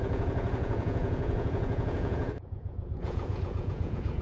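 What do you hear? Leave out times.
Motorcycle engine running steadily at road speed, with wind rushing over the microphone.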